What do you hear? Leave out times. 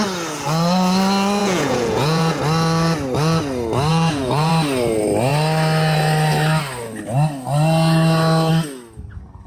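Two-stroke gas engine of a 1/5-scale Losi DBXL RC buggy, revving up and down in quick repeated bursts as the throttle is worked.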